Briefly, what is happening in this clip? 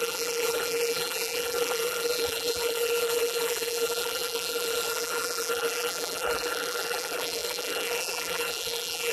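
Ryobi P713 18V cordless handheld vacuum running steadily: a constant motor whine over the rush of air as it sucks along a car's floor carpet.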